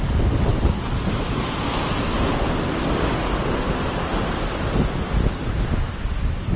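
Ocean surf breaking and washing against lava-rock cliffs just below, a wave surging louder about one and a half seconds in, with wind buffeting the microphone.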